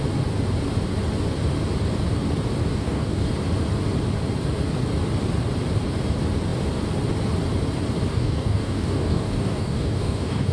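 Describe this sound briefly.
Steady rushing air noise of a robotic car paint booth: the booth's airflow and the robots' spray guns running as they coat a car body.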